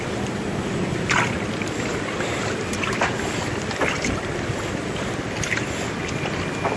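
Steady low river ambience of water and light wind around a floating fish-cage raft, with a few short, faint ticks at intervals.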